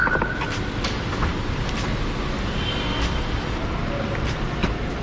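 Steady low rumble of road vehicle noise, with a few faint clicks and a short high tone at the very start.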